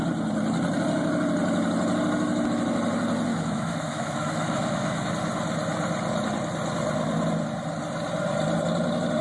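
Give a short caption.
Modified V8 engine of a lifted 1979 Ford Bronco mud truck revving and running under load in four-wheel drive through mud.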